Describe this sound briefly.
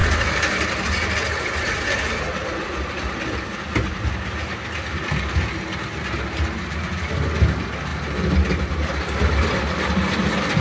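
A Roundhouse 0-6-0 battery-electric 16mm-scale model locomotive runs its train of wagons round the track, heard from a wagon riding in the train. The wheels rumble and click on the rails along with the motor, whose speed controller comes from a radio-control car and is noisy.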